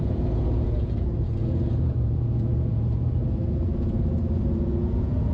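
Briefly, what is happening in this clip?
Engine of a four-wheel-drive vehicle running at low revs as it crawls up slickrock, its note rising and falling a little with the throttle.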